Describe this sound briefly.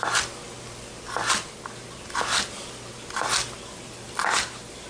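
Kitchen knife dicing red bell pepper on a cutting board.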